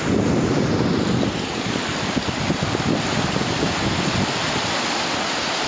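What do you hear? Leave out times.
Shallow sea waves washing and splashing over rocks and around the feet, with wind buffeting the microphone.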